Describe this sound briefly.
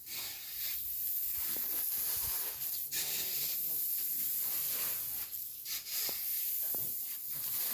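Loose paddy rice hissing and rustling as it is scooped and poured into a woven plastic sack, in repeated surges with short pauses between them.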